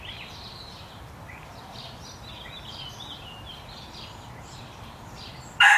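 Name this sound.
rooster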